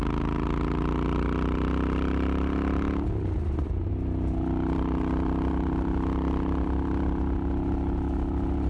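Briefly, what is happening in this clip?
Royal Enfield Continental GT 650's 648 cc parallel-twin engine and exhaust under way, the note breaking and resetting at several gear changes.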